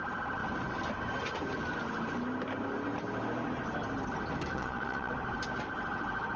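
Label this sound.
police siren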